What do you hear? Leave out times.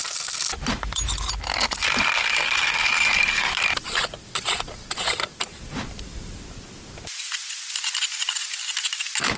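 A series of short clips of metal camp-coffee gear being handled: clinks and scrapes of an aluminium moka pot and a metal stove on rock, with the background changing abruptly between clips.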